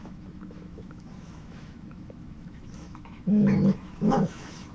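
Dogs playing: two short, loud play growls about three and a half seconds in, about half a second apart, between a pit bull and a miniature pinscher.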